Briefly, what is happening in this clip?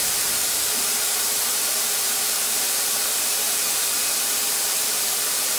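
Harbor Freight HVLP turbine paint sprayer running: a loud, steady rush of air with a faint whine while paint is sprayed.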